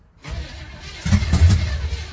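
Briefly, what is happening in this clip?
Starter cranking the 1972 Impala's 468 big-block V8 in two tries, with a few light clicks in the pause between them. The engine does not settle into running.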